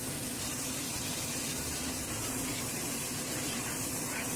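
Thick masala gravy with yogurt malai sizzling in a hot nonstick frying pan: a steady, even hiss.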